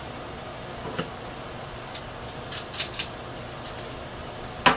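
Light metal clicks and taps of kitchen utensils working at a sauté pan, a few scattered and one sharper click near the end, over a steady faint hiss.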